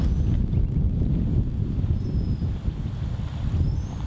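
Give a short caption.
Wind buffeting the microphone, an uneven low rumble.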